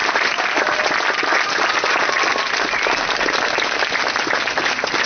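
Outdoor audience applauding steadily: a dense mass of hand claps.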